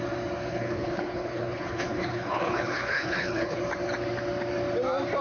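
Steady mechanical hum of shop machinery holding two even tones, with voices talking over it about two and a half seconds in and again near the end.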